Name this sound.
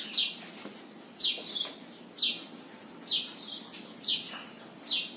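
bird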